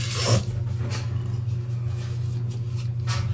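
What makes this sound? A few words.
water tap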